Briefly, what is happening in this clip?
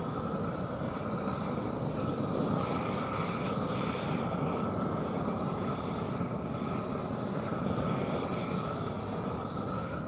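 A machine's engine running steadily under a constant high whine.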